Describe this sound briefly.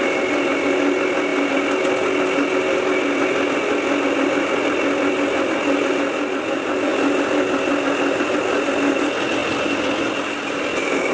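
Metal lathe running while a carbide insert tool turns a steel bar: a steady machine hum with a high-pitched cutting whine. The whine shifts a couple of times as the cut changes.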